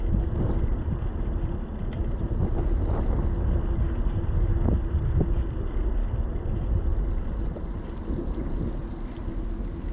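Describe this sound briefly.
Wind rumbling on a bike-mounted GoPro's microphone while riding, over road noise with a faint steady hum and a few knocks from bumps in the road.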